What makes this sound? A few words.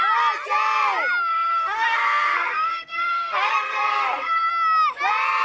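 children chanting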